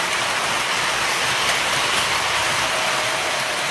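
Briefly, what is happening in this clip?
An O scale operating loading accessory running, its motor and linkage making a steady, even whirring rattle.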